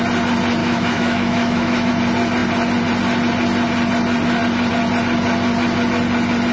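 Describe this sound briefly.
Grass chopper driven by a 6.5 hp petrol engine running steadily under load while its blades shred elephant grass fed into the side inlet.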